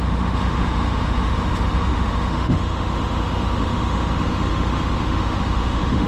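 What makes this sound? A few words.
truck engine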